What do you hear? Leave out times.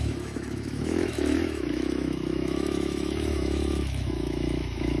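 Suzuki dirt bike engine running while riding, holding a steady note that is broken a few times by changes in throttle.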